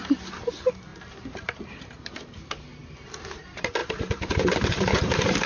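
Rapid clattering for about two seconds, starting about three and a half seconds in: a chocolate Labrador with a clear plastic container over its head moving on wooden deck boards.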